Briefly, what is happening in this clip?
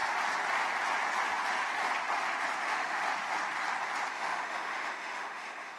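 Audience applauding.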